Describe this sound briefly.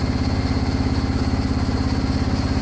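Sawmill band saw running steadily as a crooked mahogany log is fed through its blade, giving a constant machine drone with steady tones.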